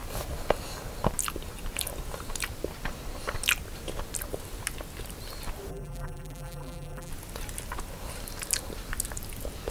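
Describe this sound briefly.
Close-miked chewing and mouth sounds of a person eating rice and mutton curry by hand: frequent small wet clicks and smacks.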